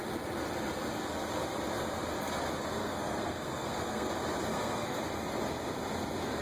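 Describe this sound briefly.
Strong wind blowing hard in a loud, steady rush that hardly lets up.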